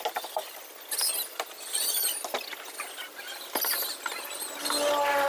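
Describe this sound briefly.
Truck cab being washed by hand: cloth or brush scrubbing and wiping the wet panels, with scattered squeaks, scrapes and light knocks.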